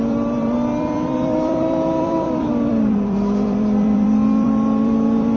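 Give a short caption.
BMC Procity city bus, Cummins ISB 6.7 engine with its cooling fans switched on, giving a steady hum at idle.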